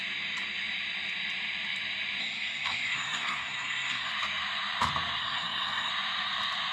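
Ben 10 toy walkie-talkie's speaker hissing with steady radio static, coming on suddenly about a third of half a second in as its 9-volt battery clip is connected. A couple of short plastic clicks from handling the unit near the middle and end.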